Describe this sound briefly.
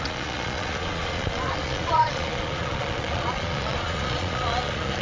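Vehicle engine running steadily, heard from inside the cab while driving.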